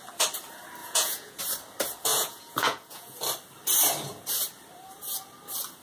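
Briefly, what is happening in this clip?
Paper rustling and scuffing as a hand sweeps across a colouring-book page and the book is shifted on the desk: a string of irregular rustles and knocks.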